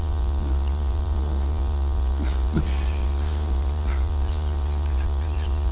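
Steady electrical mains hum in the microphone and sound system, a low buzz with a long series of evenly spaced overtones, holding at one level throughout. A faint short sound comes just before the middle.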